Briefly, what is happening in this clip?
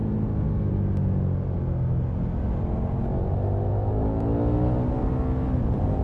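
KTM 1290 Super Duke R's V-twin engine under way. Its pitch climbs under acceleration and drops back at each gear change or roll-off, several times over.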